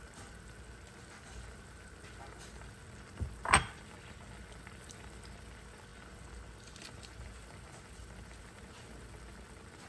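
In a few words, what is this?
sizzling food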